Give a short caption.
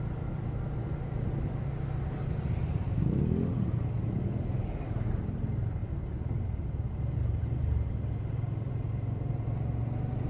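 Motorcycle engine running while riding in slow traffic, rising in pitch a few times as it speeds up, with low wind rumble and other traffic around it.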